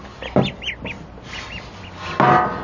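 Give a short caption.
A duckling peeping in a plastic tote, short high chirps in quick runs.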